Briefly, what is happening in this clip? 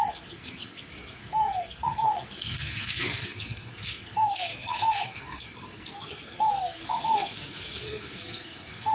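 Diamond dove cooing softly.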